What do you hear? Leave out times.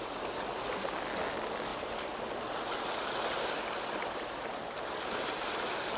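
Sea waves washing against a rocky shoreline.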